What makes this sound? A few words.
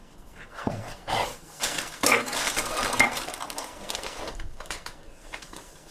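dog biscuits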